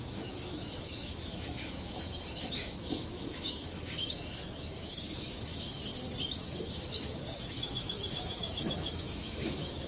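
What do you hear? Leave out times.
Small songbirds chirping and twittering continuously.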